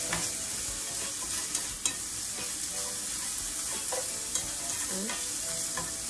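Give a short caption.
Diced bacon and onions sizzling in a frying pan while being stirred with a spatula: a steady frying hiss with scattered clicks and scrapes of the spatula against the pan.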